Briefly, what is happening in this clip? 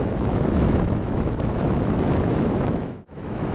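Wind rushing over the microphone, mixed with tyre and road noise from an Ola S1 Pro electric scooter on the move.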